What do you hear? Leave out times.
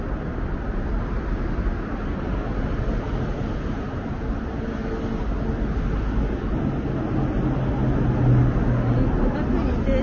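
Road traffic.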